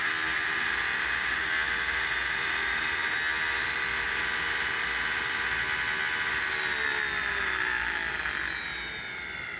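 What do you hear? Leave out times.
Model railcar's electric motor and gears running under a microcontroller's PWM drive, whining with several steady tones over a gear buzz.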